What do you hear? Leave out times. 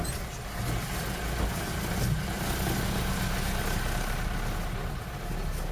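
Taxi's engine and road noise heard from inside the cabin, a steady low rumble as the car drives along.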